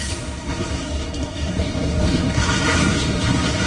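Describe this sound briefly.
Diesel locomotive's multi-tone air horn sounding the grade-crossing signal: long, long, short, long. Between and after the blasts, the train's engine and wheels running past, with wheel clatter as the cars cross.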